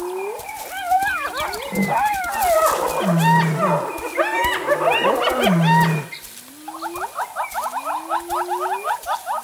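Spotted hyenas calling around a kill: for about six seconds a loud, chaotic clamour of whoops and squeals with low growls mixed in, then repeated rising whoops over a fast run of high giggling notes.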